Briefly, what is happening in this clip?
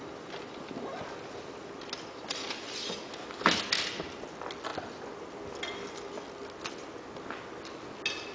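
A portable pop-up banner display being unpacked from its soft carry bag: rustling of the bag and fabric with scattered clicks and knocks from the folding frame.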